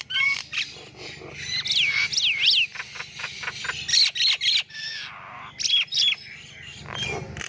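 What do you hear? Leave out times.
Common myna calling: a fast, varied run of chattering notes, clicks and whistles, some sliding up or down in pitch, broken by a couple of brief pauses.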